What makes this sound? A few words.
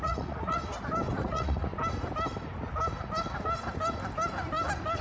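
goose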